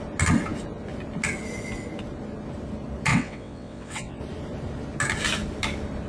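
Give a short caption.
About a dozen faint, irregular clicks from a computer mouse and keyboard, some in quick clusters, over a faint steady hum.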